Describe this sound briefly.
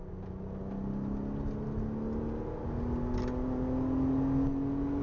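Porsche Cayman S flat-six heard from inside the cabin under hard acceleration on track: the engine note climbs in pitch through each gear and drops back at each upshift, several times over, over steady road and wind rumble.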